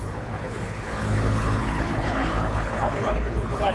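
A motor vehicle's engine running close by, a low steady hum that grows louder about a second in and holds.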